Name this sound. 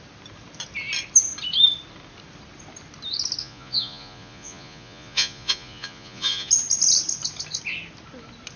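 birds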